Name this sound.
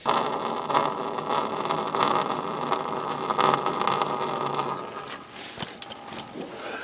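draining coolant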